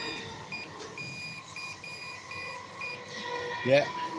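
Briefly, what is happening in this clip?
Multimeter continuity beeper giving a high-pitched beep that keeps cutting in and out unevenly as the test probes touch a circular saw's armature at the commutator and shaft. The beeping shows continuity where there should be none: the armature winding is shorted.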